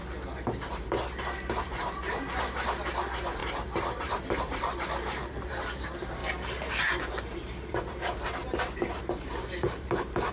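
Wooden spatula stirring thick pancake batter in an aluminium saucepan, with irregular light taps and clicks against the metal and a couple of louder scrapes, one about halfway through. The batter is still lumpy with pancake mix being broken up.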